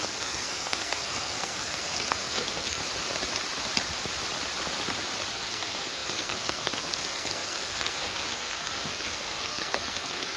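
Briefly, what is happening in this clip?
Steady rain falling, with scattered louder drop ticks.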